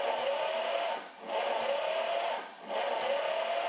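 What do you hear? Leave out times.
Starter motor cranking a Studebaker 289 V8 with its spark plugs out, in a steady, even rhythm, with a whine that rises over and over. The engine is being turned over cold for a compression test on one cylinder.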